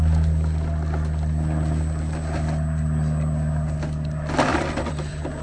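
Electric motor and geared drivetrain of a 1/10-scale Element RC Enduro Trailrunner crawler giving a steady low hum as it crawls slowly over rocks, with a short burst of noise about four and a half seconds in.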